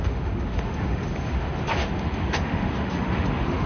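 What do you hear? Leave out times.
Outdoor ambience on a phone microphone: a steady noisy bed with low wind rumble on the microphone, faint voices in the background and a few light clicks.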